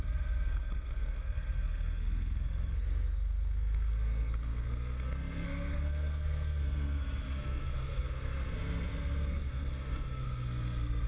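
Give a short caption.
Motorcycle engine pulling uphill at speed, its pitch rising and falling with the throttle and gear changes, over a heavy low rumble of wind and road noise.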